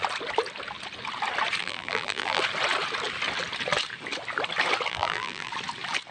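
Water sloshing and splashing as a hand scrubs a muddy plastic toy gun in shallow water, with many small clicks scattered through it.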